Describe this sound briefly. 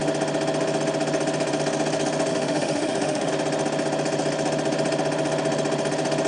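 Super 8 film projector running: a steady motor whir with the rapid mechanical clatter of the film transport and some hiss.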